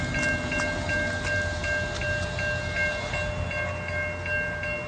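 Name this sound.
crossing bell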